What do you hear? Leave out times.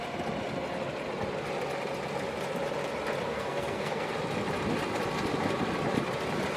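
Kubota DC-95 GM combine harvester working in a rice field: its diesel engine runs steadily under load, mixed with the continuous rattle of the harvesting machinery.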